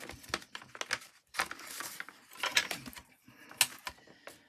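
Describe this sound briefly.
Sheets of craft paper being handled: scattered rustling and rubbing, with short quiet pauses between.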